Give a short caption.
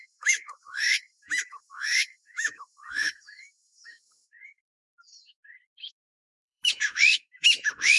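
Taiwan bamboo partridge calling.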